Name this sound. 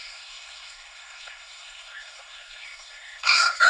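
chicken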